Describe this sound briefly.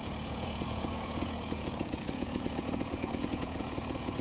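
Two-stroke KTM 300 XC-W enduro bike engine running under a rider, revs rising and falling as the throttle opens and closes, heard close from the rider's helmet camera.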